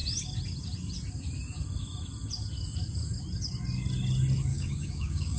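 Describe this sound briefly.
Birds chirping now and then over a steady high insect drone, with a low rumble underneath.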